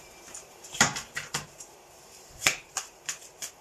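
A series of short, sharp clicks made by hands at a desk: three close together about a second in, then four more in the last half.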